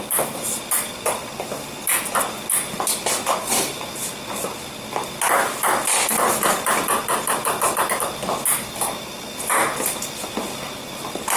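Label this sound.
table tennis ball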